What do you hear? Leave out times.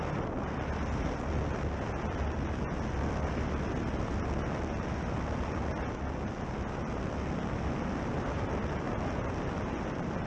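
Two-cylinder opposed engine of a Legal Eagle ultralight running steadily with its propeller, heard close up under heavy wind noise on the microphone.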